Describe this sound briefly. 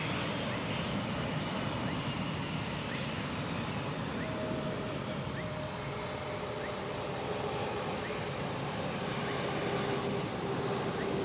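Airbus A330-200 jetliner with GE CF6 engines landing and rolling out along the runway.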